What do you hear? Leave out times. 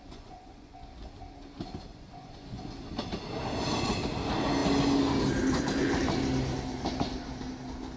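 Japanese level-crossing bell ringing in a rapid steady beat as a yellow JR electric train runs past close by.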